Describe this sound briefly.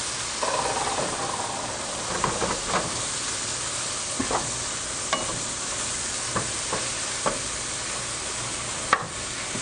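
Fresh kale sizzling and hissing in a hot frying pan with onions and oil. Water from the leaves hits the nearly dry pan and turns to steam.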